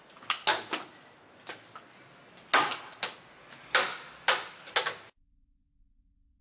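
A series of sharp knocks, about nine of them at irregular intervals, each with a short ringing tail. The sound cuts off abruptly about five seconds in, leaving only a faint low rumble.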